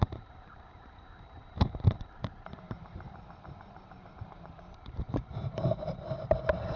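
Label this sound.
sewing machine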